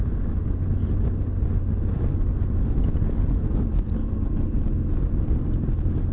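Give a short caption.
BMW R1200GS boxer-twin engine running at a steady cruise, with a constant low drone under steady wind and road noise.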